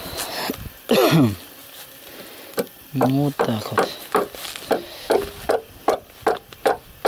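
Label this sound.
voice, knocks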